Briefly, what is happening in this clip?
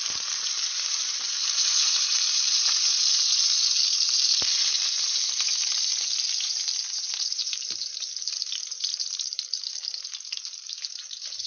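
Eggplant slices frying in hot cooking oil.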